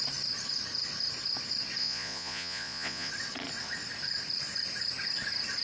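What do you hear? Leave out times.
Crickets chirping.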